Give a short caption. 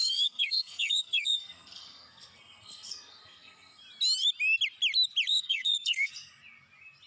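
Oriental magpie-robin (kacer) singing in loud bursts of rapid, sharp repeated notes, the 'nembak' delivery prized by Indonesian bird keepers.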